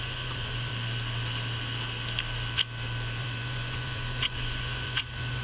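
Steady machine hum with thin high whining tones, the running noise of a fan or air conditioner or of the camera itself, broken by four sharp clicks from the compact camera being handled as it zooms out.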